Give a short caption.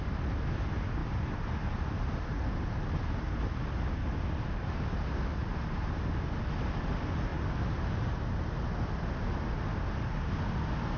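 Honda Rebel 500's parallel-twin engine running steadily at road speed under heavy wind rush on the bike-mounted camera's microphone.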